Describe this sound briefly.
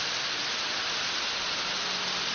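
Fountain fireworks along the top of a ceremonial fireworks cart spraying sparks: a loud, steady, bright hiss with no separate bangs.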